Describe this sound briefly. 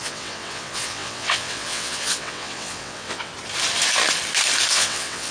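Brush and dry leaves rustling and crackling as people work in forest undergrowth with sticks.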